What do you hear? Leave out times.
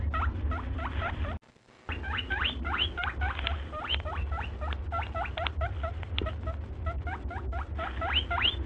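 Rapid high chirping squeaks, many short rising chirps in uneven clusters over a steady low hum. This is a looped background track.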